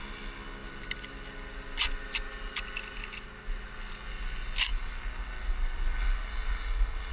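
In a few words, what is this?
rifle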